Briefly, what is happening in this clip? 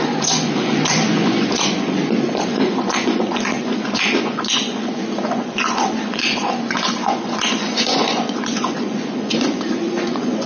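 A person chewing and crunching fried snacks close to the microphone: an irregular run of crunches and wet mouth clicks.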